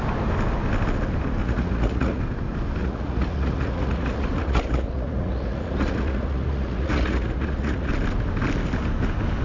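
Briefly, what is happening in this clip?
Steady wind and road noise from riding a bicycle through city streets, the wind buffeting the microphone, with traffic underneath.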